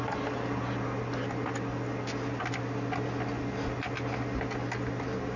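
Small screwdriver turning out the screws of a laptop's bottom cover: scattered light clicks and ticks, over a faint steady hum.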